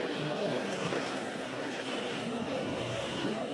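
Electric radio-controlled mini race cars running on an indoor carpet track: a steady whir of motors and tyres, with whines that slide up and down as the cars accelerate, brake and pass.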